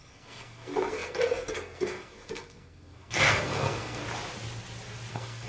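Hands kneading a stiff, shaggy bread dough in a large aluminium basin: the dough squelches and is pushed and slapped about, with hands and dough knocking against the metal bowl. A louder thump comes a little past halfway, and a steady low hum runs underneath.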